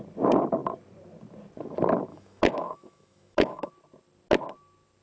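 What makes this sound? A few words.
paintball marker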